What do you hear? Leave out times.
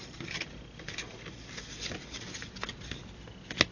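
A Blu-ray case and its packaging being handled and opened: scattered light clicks and rustles.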